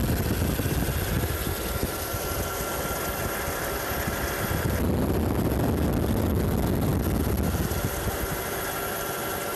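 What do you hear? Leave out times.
Helicopter turbine and rotor noise heard from aboard: a loud, steady drone with a high whine. The sound changes abruptly several times.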